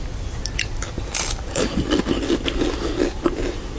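Close-miked chewing of crisp Superstix wafer sticks. There are a few sharp crunches in the first two seconds, then steady, softer chewing.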